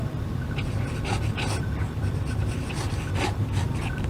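Pen scratching faintly across paper in short, irregular strokes as a signature is written, over a faint steady low hum.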